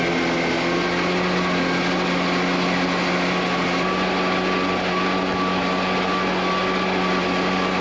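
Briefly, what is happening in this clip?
John Deere tractor engine running under load as it pulls a hay mower through thick, heavy hay.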